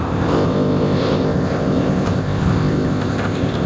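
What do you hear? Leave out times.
Steady street noise of a vehicle engine running, with wind on the microphone.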